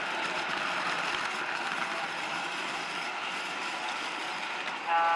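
MTH EP-2 Bipolar O-gauge model locomotive running along the track, a steady mechanical running noise from its gears and wheels. Near the end its sound system gives a short, louder horn blast.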